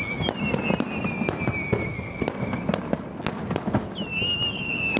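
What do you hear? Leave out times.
Aerial fireworks shells going off in quick succession: many sharp bangs and cracks.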